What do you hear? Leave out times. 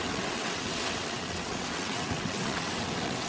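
Hot-spring geyser boiling and spouting: a steady rushing hiss of water and steam.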